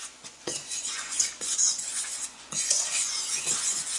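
Metal fork stirring and scraping dry cornstarch and flour in a stainless steel bowl, with occasional sharp clinks of the fork against the bowl.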